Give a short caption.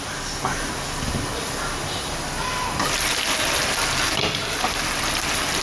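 Wooden spatula stirring chicken and hairy gourd in a wok of sizzling sauce, with sharp knocks and clanks against the pan.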